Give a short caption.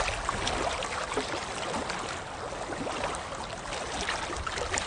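River water lapping and splashing in small waves, with many short irregular splashes and the level rising and falling in gentle surges.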